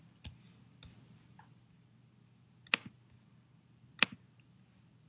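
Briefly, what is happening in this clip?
Computer clicks.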